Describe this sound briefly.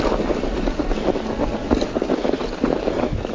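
Riding noise from a mountain bike moving over snow: a steady rush with low wind rumble on the microphone and scattered clicks and rattles from the bike.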